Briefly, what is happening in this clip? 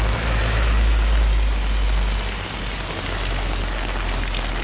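Steady rain falling on a wet street and pavement: a constant, even hiss.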